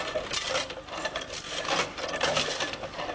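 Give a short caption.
Hand-cranked kinetic sculpture of wire rods, a tin box and a brass dish clattering.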